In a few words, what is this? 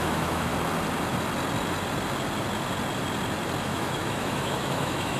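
truck engine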